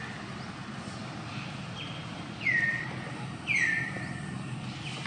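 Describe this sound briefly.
Outdoor ambience with a steady low background hum.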